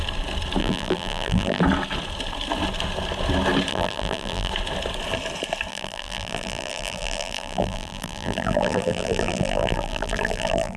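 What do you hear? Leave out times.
Shallow water sloshing and splashing around the hands, with irregular knocks and splashes, over a steady faint high whine.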